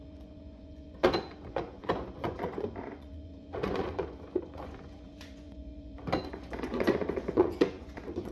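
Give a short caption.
Bottles clinking and knocking against each other and the shelf as they are set into a refrigerator door shelf, in irregular bursts with short pauses, over a faint steady hum.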